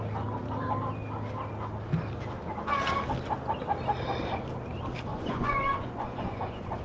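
Chickens clucking, with louder drawn-out hen calls about three seconds in and again near six seconds, over a low steady hum.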